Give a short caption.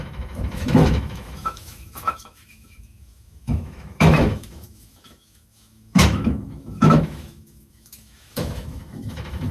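Irregular knocks, clunks and a few short clinks of wood and metal being handled as split firewood is loaded into a small cast-iron wood stove.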